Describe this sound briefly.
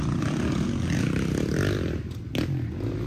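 Racing dirt bikes passing close one after another, their engines revving up and down as each comes through and fades away, with several loud passes swelling and dying off.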